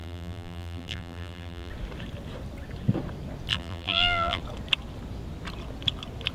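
A cat meows once, about four seconds in, a single call that rises and falls. Several short sharp clicks come before and after it.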